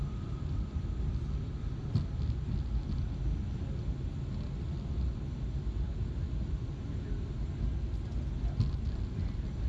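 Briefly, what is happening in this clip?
New York City subway J train running over the Williamsburg Bridge, heard from inside the car: a steady, loud low rumble of wheels on rail, with a thin high whine that fades in and out and an occasional faint click.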